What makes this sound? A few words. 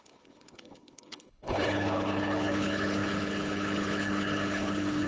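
branch shredder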